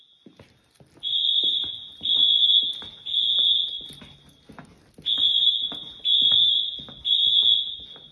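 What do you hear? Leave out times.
High-pitched Wheelock fire alarm horns sounding in the temporal-three evacuation pattern: three long blasts.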